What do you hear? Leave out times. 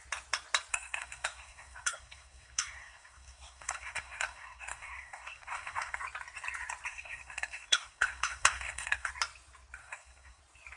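Metal spoon beating a thick sauce in a glass bowl, clinking and scraping rapidly against the glass, with a few short pauses.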